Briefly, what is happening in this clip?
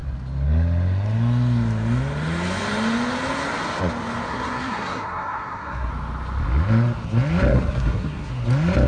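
2018 Audi A7 Sportback 3.0 TFSI V6 revved again and again through an aftermarket MG Motorsport exhaust.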